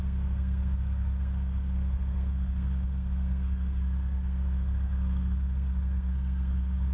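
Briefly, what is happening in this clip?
Small personal hovercraft's engine and fan running at a steady speed while gliding over water, a loud, unchanging low drone heard close up from the hull.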